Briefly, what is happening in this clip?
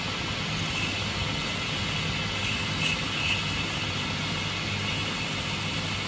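Boxford BUD metal lathe running under power.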